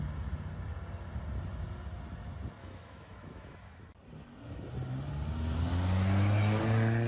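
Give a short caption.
Classic car engines running on the road.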